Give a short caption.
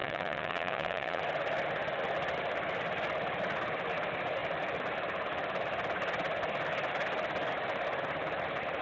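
US Navy Sikorsky MH-60 Seahawk helicopter running on the ground with its main rotor turning: steady, loud turbine and rotor noise.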